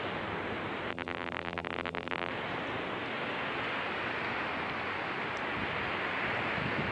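Steady rush of sea surf washing along a sandy shore.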